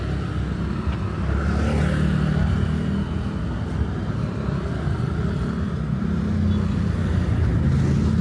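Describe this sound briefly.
Street traffic: vehicles passing on a road over a steady rumble.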